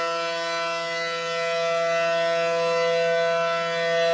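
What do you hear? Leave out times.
ACA Allertor 125 rotating outdoor warning siren sounding a steady Alert tone at a held pitch.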